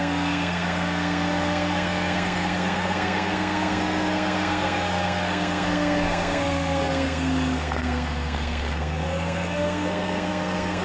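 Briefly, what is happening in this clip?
Boat travel lift's engine running steadily at a constant pitch.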